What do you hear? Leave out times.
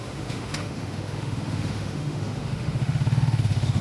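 Vehicle engines running on the road.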